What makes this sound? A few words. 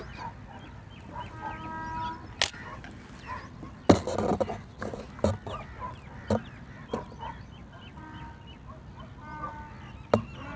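air rifle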